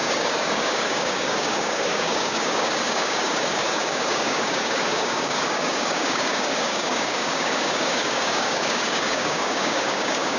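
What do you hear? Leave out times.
Fast-flowing muddy floodwater rushing down a town street in a steady, loud rush of water.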